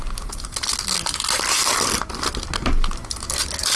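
Foil wrapper of a basketball trading-card pack torn open and crinkled by hand: a run of irregular crackles and short rips.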